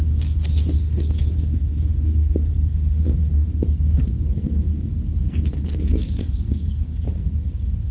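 Steady low rumble of wind on the microphone, with brief faint high chirps about half a second in and again about five and a half seconds in.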